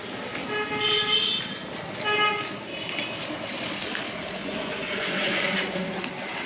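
A vehicle horn tooting twice, a longer toot about a second in and a short one about two and a half seconds in, over the hum of road traffic.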